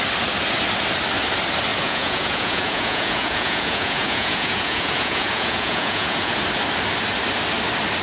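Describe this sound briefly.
Waterfall pouring down steep rock faces: a steady, even rush of falling water.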